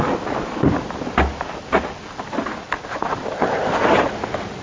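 Footsteps on snow-covered wooden steps: a handful of uneven steps, sharp clicks with soft scuffs between.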